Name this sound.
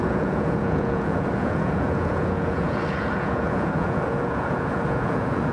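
truck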